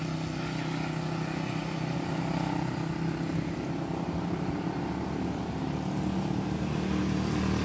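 A motor vehicle's engine running steadily, with road noise. The engine's hum blurs into a rushing haze in the middle and steadies again near the end.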